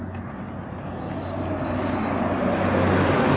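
Street traffic noise: a motor vehicle's sound growing steadily louder over the last couple of seconds, as if approaching, over a low steady hum.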